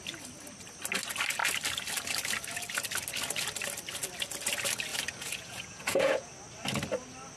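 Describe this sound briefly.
A freshly caught fish flapping and knocking against the bottom of a wooden boat.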